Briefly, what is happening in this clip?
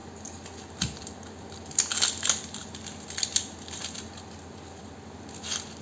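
Copper winding wire being unwound by hand from a toroidal transformer core: faint, irregular clicks, ticks and short rustles as the wire scrapes and springs against the core and the steel plate.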